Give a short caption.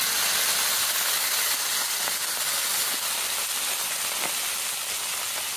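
Warm water hitting the hot steel top of a 17-inch Blackstone griddle and flashing to steam: a loud hiss over the sizzle of frying shrimp, easing off gradually. The water is there to cool the griddle so the shrimp don't burn.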